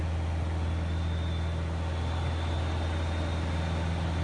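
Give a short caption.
Socata TB-9 Tampico's four-cylinder Lycoming O-320 engine and propeller at full takeoff power through the takeoff roll and climb-out, heard inside the cabin as a steady low drone.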